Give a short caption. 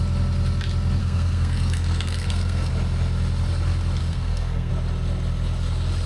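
Kobelco excavator's diesel engine running steadily, with wood cracking and splintering as brush and branches are crushed.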